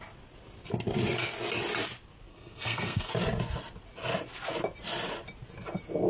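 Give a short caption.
Three eggs cracked one at a time into a glass bowl: sharp taps of shell against the glass rim, the crunch of shell breaking, and clinks and knocks of the glass bowl on the counter.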